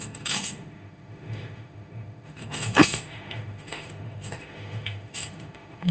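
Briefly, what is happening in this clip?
Metal leash chain clinking and rattling in short bursts as a chained monkey shifts about.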